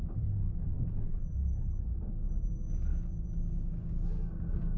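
A 2005 Volvo B12B coach's 12-litre six-cylinder turbo diesel running at low speed, a steady low rumble heard from the driver's cab. A faint high whine sounds for a couple of seconds, and a few short hisses come about midway.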